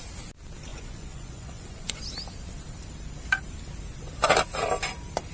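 A frying pan handled on a small campfire: a short clatter about four seconds in, among a few faint ticks.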